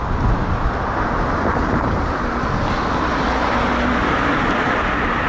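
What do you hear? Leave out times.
Steady rush of wind on a GoPro microphone and tyre noise from a bicycle ride, swelling and easing, with road traffic mixed in.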